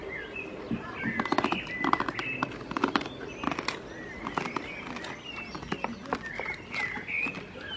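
Songbirds singing outdoors: many short chirps and whistled phrases throughout. A cluster of sharp clicks and knocks sounds about one to three and a half seconds in, with a few more scattered later.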